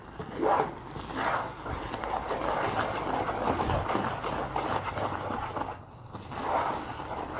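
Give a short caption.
A spoon scraping round the bottom of a metal pot in repeated, uneven strokes as it stirs a thickening milk-and-sugar mixture, keeping the condensed milk from sticking to the pan.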